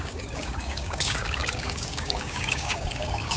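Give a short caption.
Water trickling through a swimming pool's overflow gutter, with small splashes and patters as an Akita puppy steps through it, over a low steady rumble.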